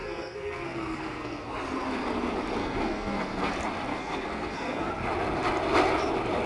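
Blue Angels F/A-18 Hornet jets flying past, a steady jet roar with a whine that falls steadily in pitch over the first few seconds. The roar grows louder later on, with a sharp click about six seconds in.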